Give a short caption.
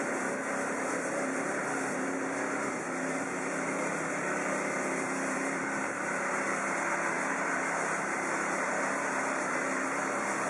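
Siemens Desiro diesel railcar's engine running with a steady, even hum.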